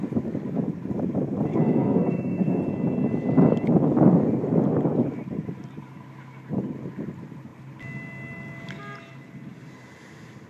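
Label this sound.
wind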